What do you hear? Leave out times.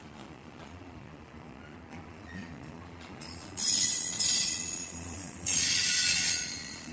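Freight boxcars rolling over a wooden trestle: a steady rumble of steel wheels on rail, broken by several short, loud, high-pitched wheel squeals.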